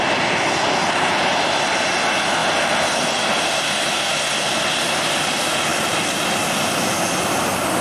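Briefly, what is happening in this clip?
Boeing 737-800's CFM56 jet engines, a loud steady rush as the airliner rolls past close by on the ground.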